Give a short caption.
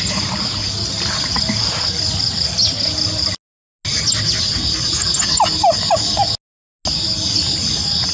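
Steady high-pitched pulsing chorus of insects in the background.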